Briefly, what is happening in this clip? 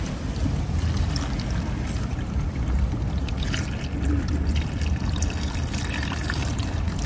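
Water poured in a thin stream from a copper jug into an aluminium Afghan kazan, trickling and splashing onto the raw vegetables and meat inside.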